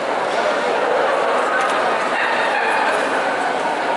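A dog yipping a few times about halfway through, over the steady chatter of a crowd.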